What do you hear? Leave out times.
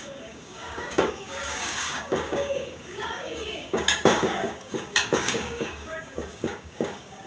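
A metal spoon clinking and scraping against a plate as rice and tomato stew are mixed, in many short, irregular clicks.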